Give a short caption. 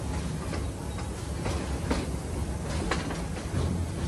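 Park train rolling along, heard from its open-sided passenger car: a steady low rumble with irregular clacks of the wheels on the track.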